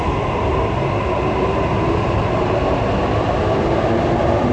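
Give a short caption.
Sydney Trains Waratah double-deck electric train pulling away from the platform. Its traction motors make a whine that rises steadily in pitch as it accelerates, over the rumble of the wheels on the rails.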